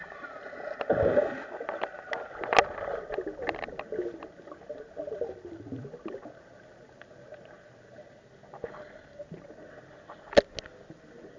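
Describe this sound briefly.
Muffled underwater sound picked up through a submerged camera's waterproof case: water sloshing and gurgling, with scattered irregular knocks and clicks.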